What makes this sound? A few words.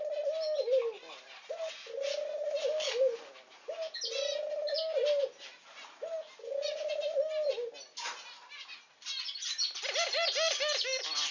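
dove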